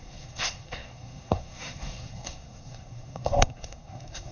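Scattered knocks and handling noises of parts being worked into a plastic IBC tote, the loudest about three and a half seconds in, over a steady low hum.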